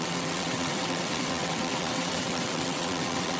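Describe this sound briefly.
Yanmar 850 combine harvester running steadily under load while cutting rice: a continuous diesel engine drone mixed with the whirr of the cutting and threshing machinery.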